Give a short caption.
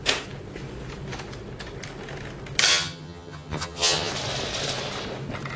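Plastic clicks and clacks of a working LEGO Barrett M82A1 model rifle's mechanism as it is handled, with scattered sharp snaps.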